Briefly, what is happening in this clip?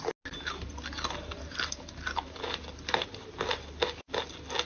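Close-up crunching and chewing of lumps of wet chalk: repeated sharp bites and crunches mixed with moist mouth sounds. There are a few very brief breaks in the sound where clips are joined.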